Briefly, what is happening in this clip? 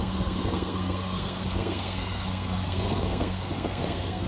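Kubota DC-70 combine harvester's diesel engine running steadily under load while it harvests rice, a constant drone with irregular mechanical clatter from the machine over it.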